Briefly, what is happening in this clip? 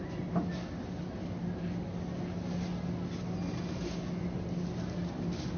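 Supermarket aisle noise: a steady low hum and rumble with light rattling, broken by a few sharp knocks.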